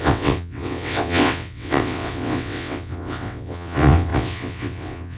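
Handling noises as sneakers are set down and the next pair picked up: rustling and several light knocks, with one louder thump about three and a half seconds in.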